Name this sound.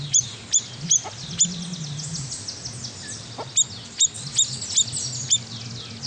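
songbird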